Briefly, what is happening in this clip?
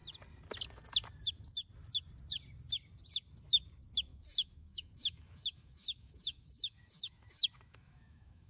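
Young chicks peeping.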